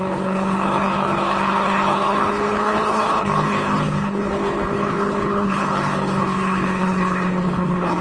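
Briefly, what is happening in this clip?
Ministock race car engine running hard on practice laps, heard from inside the stripped cabin. Its pitch keeps climbing and falling.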